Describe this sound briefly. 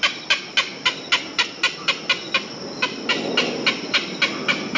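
A domestic hen clucking in quick runs.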